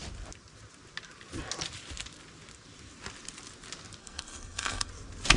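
Light crackling and rustling of dry leaf litter and twigs underfoot. Near the end there is a single heavy knock as the dead punga log is pushed and settled against the tree trunk.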